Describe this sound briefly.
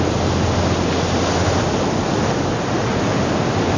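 Sea surf breaking and washing among rocks along the shore, a loud, steady rush of water.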